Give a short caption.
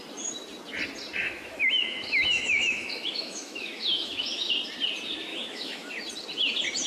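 Small songbirds singing.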